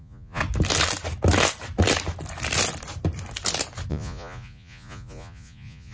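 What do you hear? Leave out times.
Dark slime with red beads mixed through it being handled.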